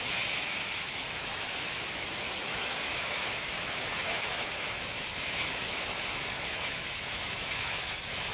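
Lilium 5th-generation demonstrator eVTOL's 36 electric ducted fans in hover at zero airspeed as it descends to land: a steady, even rushing hiss, strongest in the upper-middle range, with no engine note.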